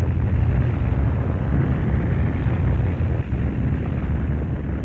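A steady low rumble with a muffled rushing noise over it, easing slightly near the end.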